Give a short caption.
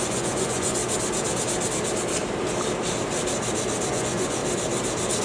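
Hand rubbing a resin faux-ivory revolver grip with a cloth to polish it to a gloss.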